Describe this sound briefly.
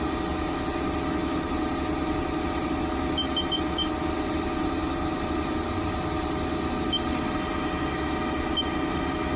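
Haas SL20T CNC lathe spindle running with a steady whine.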